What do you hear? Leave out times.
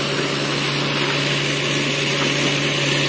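Diesel engines of a tractor towing a water-tank trailer and of a lorry running through a hairpin bend.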